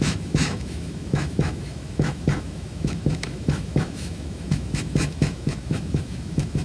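Marker drawing lines on a paper worksheet: a run of faint, short scratching strokes, a few a second.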